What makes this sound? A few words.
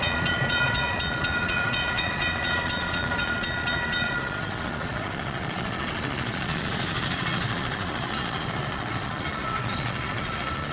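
steam train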